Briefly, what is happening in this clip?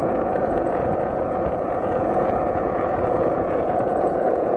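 Steady rushing, scraping noise of moving fast along a paved street, with wind on the microphone and rolling on the asphalt.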